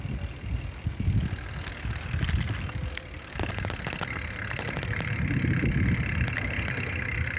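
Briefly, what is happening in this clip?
Riding a bicycle along a paved sidewalk with a handheld phone: uneven low rumble of wind and road on the microphone.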